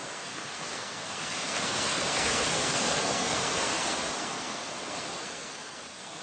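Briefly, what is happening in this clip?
Ocean surf.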